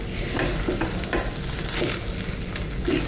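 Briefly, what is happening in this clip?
Wooden spatula stirring and turning thick, sticky ube glutinous rice in a pot on a stove, with a dozen or so short knocks and scrapes of the spatula against the pot over a steady low hum. The rice is being cooked down to thicken it into biko.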